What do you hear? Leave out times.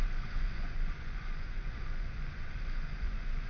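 Steady wind rush and low rumble on the microphone of a camera flying high in the air, with a steady mid-pitched drone behind it.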